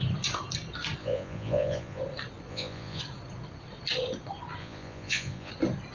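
Chopsticks and a spoon clicking lightly and irregularly against a metal bowl while noodles are eaten, with a few soft mouth sounds of eating in between.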